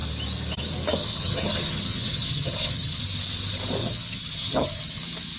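Chopped green chillies, garlic and crushed peanuts sizzling in oil in a hot metal kadhai, with a steady hiss that grows louder about a second in. A few short scrapes of a metal spatula on the pan as the mix is stirred.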